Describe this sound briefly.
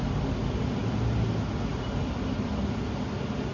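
Car engine and road noise heard from inside the cabin while driving slowly.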